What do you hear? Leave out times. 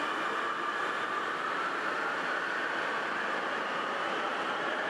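Metro train pulling out of an underground station: a steady rumble of wheels on the rails with a high whine over it.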